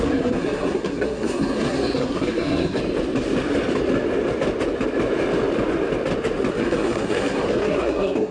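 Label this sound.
passenger train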